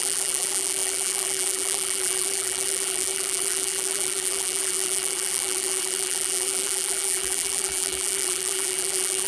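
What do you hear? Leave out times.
Goblin Aquavac Bulldog wet-and-dry drum vacuum cleaner running steadily, with a constant whine over a loud airflow hiss.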